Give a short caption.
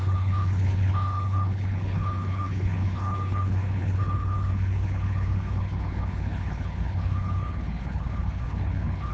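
Heavy diesel road-construction machinery of an asphalt cold-milling crew running steadily.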